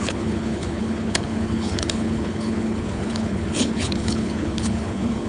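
Plastic dango tub and its paper label being handled, giving a scatter of light clicks and crinkles, over a steady low hum in the room.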